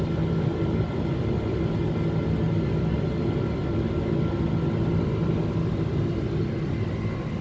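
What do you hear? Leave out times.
Steady cockpit noise of a Boeing 747-400 in the climb: the engines and airflow make a continuous rush with a low hum.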